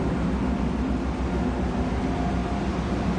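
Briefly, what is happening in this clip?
Steady drone of the car ferry Shuttle Hoyo's engines and deck machinery, heard from the open deck while under way.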